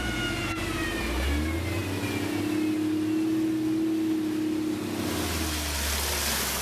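Old flat-fender military Jeep's engine revving as it pulls through deep mud. The engine note holds steady for a few seconds, then drops away near the end into a rougher, noisier engine sound. There is a short click about half a second in.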